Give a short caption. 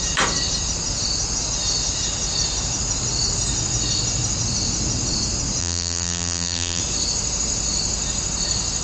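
Crickets and other insects chirping in a field.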